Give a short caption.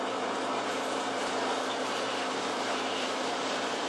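Lionel O-gauge model train set giving off a steady, even whirr and hiss over a low hum, with no clicks or breaks.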